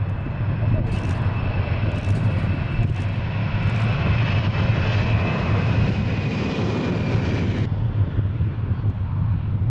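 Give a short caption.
Boeing 747-400ER's four turbofan engines at takeoff thrust.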